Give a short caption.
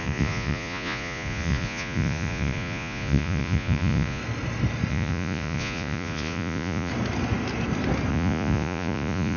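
Aerosol spray paint can hissing steadily as it sprays a truck wheel.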